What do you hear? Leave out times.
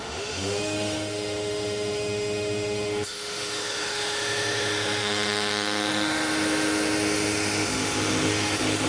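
A spindle moulder (wood shaper) is switched on.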